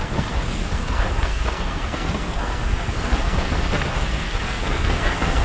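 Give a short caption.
Downhill mountain bike rattling and clattering over a rough dirt trail, with many short knocks and crunches from the tyres and bike, under heavy wind buffeting on a helmet-mounted camera's microphone.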